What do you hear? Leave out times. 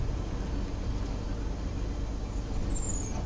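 Truck engine running and the cab rumbling and rattling while driving, heard from inside the cab.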